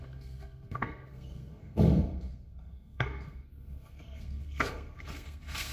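Plastic bucket being handled: scattered knocks and rubbing, the loudest knock about one and a half seconds in.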